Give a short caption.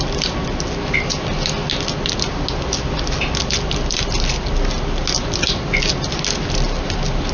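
Hands working a coil of oiled dough and pressing it flat on a wooden cutting board: soft squishes with scattered light clicks and taps, over a steady low hum.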